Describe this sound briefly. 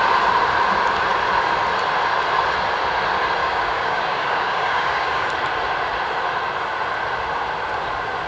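Passenger coaches' wheels rolling on the rails as the tail end of a loco-hauled passenger train passes and draws away. It is a steady rushing rumble that fades gradually.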